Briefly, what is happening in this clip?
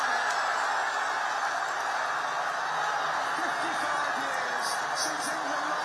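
A large crowd of football fans cheering and shouting in celebration of a win.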